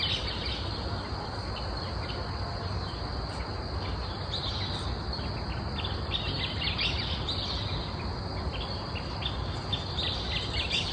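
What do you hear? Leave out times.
Outdoor night ambience.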